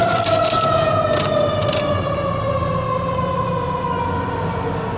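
Fire truck siren: one long wail that slowly falls in pitch and fades as it winds down, heard from inside a car.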